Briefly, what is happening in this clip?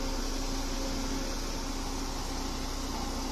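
LiuGong single-drum road roller's diesel engine running steadily, a constant hum with a steady droning tone.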